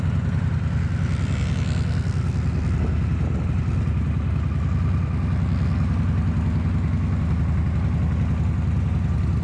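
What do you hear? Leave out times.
Two Harley-Davidson V-twin motorcycles, a Sportster S and a custom cruiser, idling steadily side by side with a deep, even rumble.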